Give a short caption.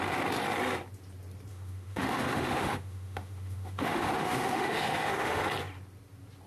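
Stick hand blender run in three short bursts with pauses between, its motor whirring as it purees a chili spice paste in a plastic jug.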